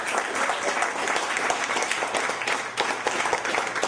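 Small audience applauding, many hands clapping quickly and continuously.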